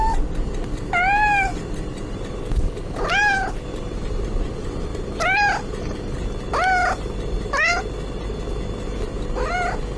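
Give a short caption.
Domestic cats meowing over and over.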